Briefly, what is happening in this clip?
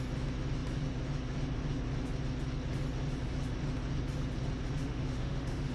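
An engine running steadily at one constant speed, a continuous low mechanical drone that does not change.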